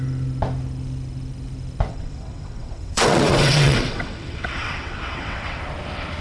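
A single shot from a Ruger Precision Rifle chambered in 6.5 Creedmoor, about three seconds in, its report trailing off over most of a second. Before it, a low steady hum fades out.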